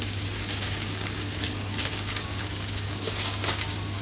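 Slices of toast frying in oil in a pan: a steady sizzle with scattered small crackles.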